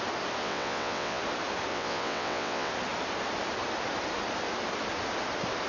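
Steady rushing of a fast white-water mountain river: an even, unbroken hiss.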